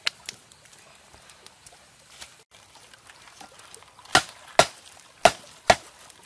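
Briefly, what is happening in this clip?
Water pouring and sloshing in irregular bursts.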